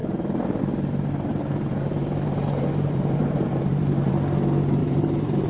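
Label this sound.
helicopter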